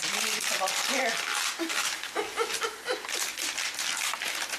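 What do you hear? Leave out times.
Gift bag and wrapping paper rustling and crinkling in short bursts as a toddler's hands rummage in it.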